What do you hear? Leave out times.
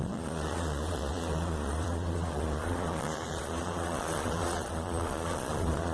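Wind rumbling on the microphone over a steady rush of sea water.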